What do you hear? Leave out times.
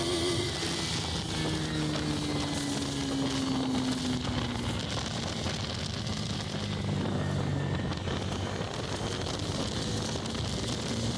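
Bajaj Dominar 250's single-cylinder engine running hard under throttle in third gear, its note slowly rising and falling several times as the revs climb and ease off. Heavy wind rushes over the microphone at road speed.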